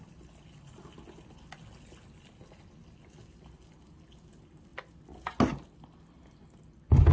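Hot water poured from an electric kettle onto dry instant ramen noodles in a ceramic bowl, a faint trickle with a few light clicks. A loud thump near the end as the kettle is set back down on the wooden table.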